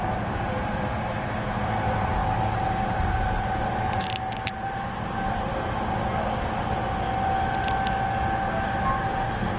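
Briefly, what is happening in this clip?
Cabin running sound of a Tokaido Line E231 series suburban electric train, equipment-renewed with a Hitachi IGBT-VVVF inverter, travelling at speed. A steady rumble of wheels on rail carries a few steady tones, with a handful of sharp clicks scattered through.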